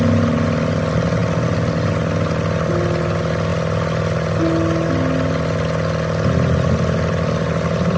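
Wooden runabout's inboard engine running steadily at speed, with water rushing and churning in the wake. The engine note thickens about six and a half seconds in.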